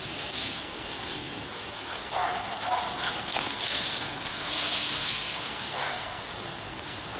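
Footsteps running and crunching through dry leaf litter and wood chips, the crunching loudest and busiest around the middle.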